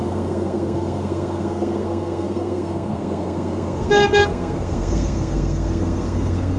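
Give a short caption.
Large mining haul truck's diesel engine running steadily as it drives.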